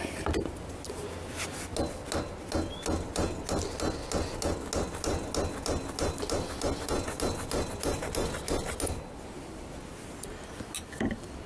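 Hammer tapping a small chisel against a seized, corroded float-bowl screw on a Kawasaki ZX-6R carburettor bank to start the screw turning: a quick, even run of sharp metallic taps, about three a second, that stops about nine seconds in, with one more tap near the end.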